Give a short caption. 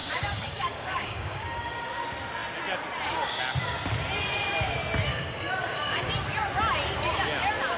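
Indoor volleyball rally in an echoing gym: the ball is struck again and again, shoes squeak on the court and players call out.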